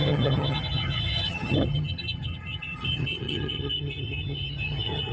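Motorcycles riding past in a convoy, engines running amid street traffic, with horns held in long steady tones from about halfway through.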